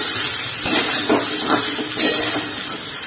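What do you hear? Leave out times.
Sliced jackfruit seeds sizzling as they fry in hot oil in a steel kadai, with a steel spatula scraping and clinking against the pan as they are stirred.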